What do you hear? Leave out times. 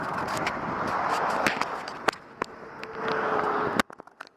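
Steady noise of a vehicle on the move.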